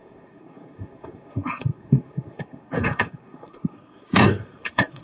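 Kittens playing rough on a carpeted sisal cat tree: a run of soft thumps, scuffles and scrabbling claws as they jump and land, the loudest thump about four seconds in, with a brief rising mew a little under two seconds in.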